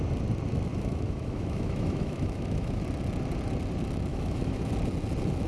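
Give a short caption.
Moto Guzzi Stelvio motorcycle cruising at steady speed, its V-twin engine running under a loud, steady rush of wind and road noise.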